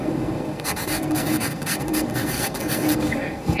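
A pencil writing a word on paper: a run of faint, short scratching strokes of graphite on the sheet.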